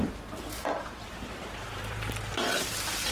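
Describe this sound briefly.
Halved brown mushrooms sizzling in hot oil in a cast-iron kazan, with a few metal knocks.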